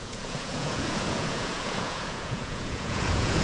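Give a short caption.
Ocean surf washing onto a beach, with wind buffeting the microphone.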